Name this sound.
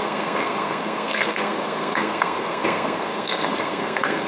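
measuring spoon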